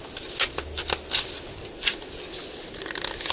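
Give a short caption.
A deck of oracle cards being shuffled and handled: faint, scattered flicks and taps of the cards.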